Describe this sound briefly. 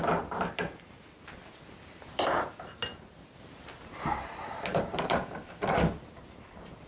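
Price Pfister shower valve stem being turned by hand into its threaded fitting in the wall.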